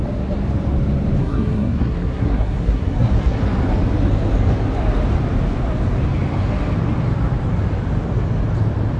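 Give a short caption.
City street ambience: a steady rumble of road traffic with passers-by chatting.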